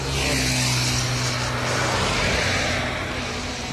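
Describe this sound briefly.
A road vehicle passing close by.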